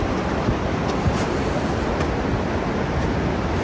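Steady rushing of water from a nearby river or cascade, with a few soft thuds of footsteps on the dirt trail, the loudest near the start.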